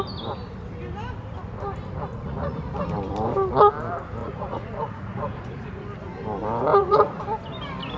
Soundscapes > Nature
A morning recording at Wolseley Nature Reserve, Staffordshire. Zoom H6 Studio, Mono. XY Mics.